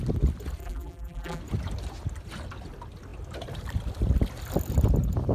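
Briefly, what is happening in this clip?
Wind rumbling on the microphone on an open boat.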